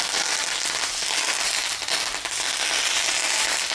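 Smoking-hot rapeseed and sesame oil poured over fresh spring onion, coriander, ginger and chili, sizzling and crackling as it sears them. The sizzle dies down near the end.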